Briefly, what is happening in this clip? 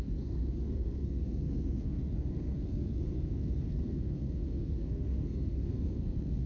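Steady low-pitched cabin noise of an Airbus A320-family jet climbing after takeoff: the engines and the rush of air heard through the cabin at the window seat.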